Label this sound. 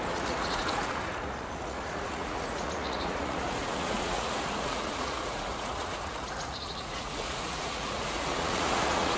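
ambient noise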